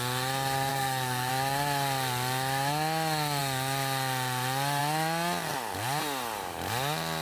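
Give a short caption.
Small two-stroke gas chainsaw running at full throttle and cutting through a log, its engine pitch dipping and recovering over and over as the chain bites into the wood.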